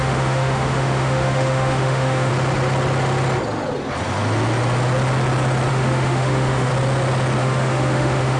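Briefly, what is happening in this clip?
International Harvester TD20E bulldozer's DVT800 V8 diesel running steadily.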